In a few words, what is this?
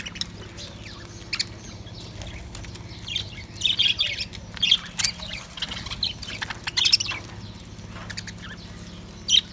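budgerigar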